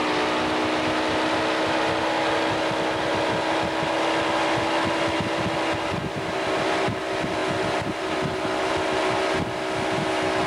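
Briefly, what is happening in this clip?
Motorboat engine running steadily at towing speed, its note holding nearly constant.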